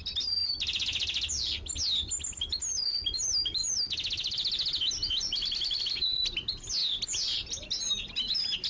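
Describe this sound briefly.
European goldfinch singing loud and close.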